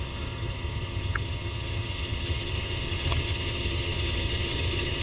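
Steady low electrical mains hum with a buzz of even overtones, unchanging throughout; two faint small ticks about one and a half and three and a half seconds in.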